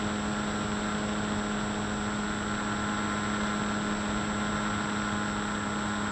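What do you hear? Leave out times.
Electric motor and pusher propeller of an FX-79 flying-wing model plane droning at a steady pitch in cruising flight, picked up by an action camera mounted on the airframe, with wind rushing over it.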